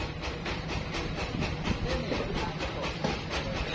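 Band sawmill running, with a rapid, even clatter over a steady hum.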